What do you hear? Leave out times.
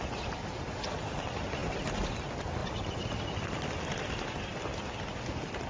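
A large flock of birds wheeling over a waterhole: a steady rush of many fluttering wings with scattered short ticks and chirps.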